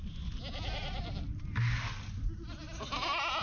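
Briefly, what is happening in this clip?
Several goats bleating over and over, their wavering calls overlapping.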